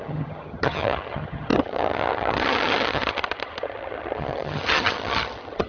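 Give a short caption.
A 27-shot consumer firework cake firing. Its shots and aerial bursts go off as repeated sharp bangs over continuous hissing and crackling.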